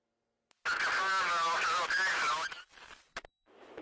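Police radio traffic: after a second of silence, a radio transmission with a voice that the recogniser could not make out, broken by sharp squelch clicks near the middle, then another noisier transmission begins near the end.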